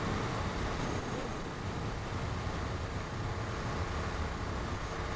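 Ducati Monster 937's V-twin engine running at a steady cruising speed, mixed with heavy wind rush on the microphone.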